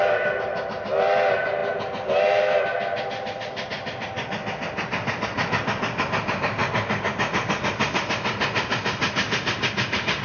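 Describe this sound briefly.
Narrow-gauge steam train rolling with a steady high squeal from its wheels.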